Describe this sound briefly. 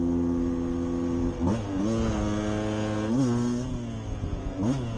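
Two-stroke engine of a Beta 200 RR enduro motorcycle under way.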